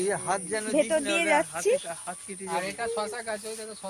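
A woman talking, with a short pause near the middle, over a steady high-pitched hiss.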